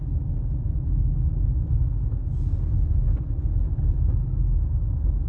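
Steady low rumble of a car on the move, engine and road noise, with a brief hiss about two and a half seconds in.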